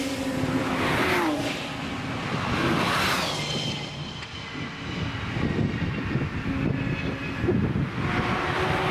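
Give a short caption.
High-speed vehicles passing a race-track corner.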